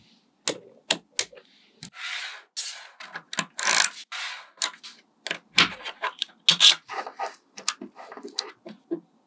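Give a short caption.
Small magnetic balls clicking and snapping together in quick clusters of sharp clicks as strips and panels of them are joined and pulled apart by hand.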